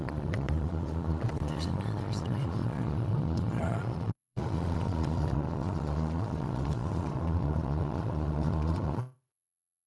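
Road noise inside a moving car's cabin: a steady low rumble of tyres and engine. It drops out briefly about halfway through, then cuts off suddenly to silence near the end.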